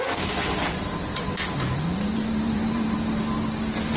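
Rustling and handling of a nylon camera backpack as its front pocket is opened and searched, with one sharp click about one and a half seconds in. A faint low steady hum comes in near the middle.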